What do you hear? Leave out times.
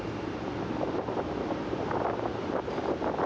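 Metro train approaching through a tunnel: a rushing rumble of wheels on rail and air pushed ahead of it, growing steadily louder.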